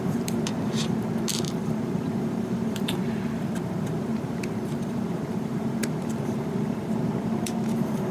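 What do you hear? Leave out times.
Small plastic model-kit parts being handled and fitted together: a dozen or so sharp, separate clicks and taps.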